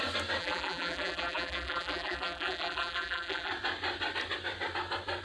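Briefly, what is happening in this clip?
LGB Mikado G-scale model steam locomotive running, its sound unit giving a quick, even chuffing over a steady low hum. The sound fades steadily as the locomotive moves away.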